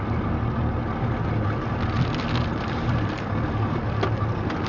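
Motorboat engine idling steadily with a low hum while the boat waits to tow a water-skier, with a few faint knocks.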